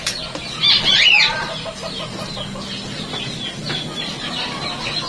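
Soft rustling of shredded squash and carrot tossed by a gloved hand in a stainless steel bowl. About half a second in, a short, loud bird call rises and falls in pitch over it.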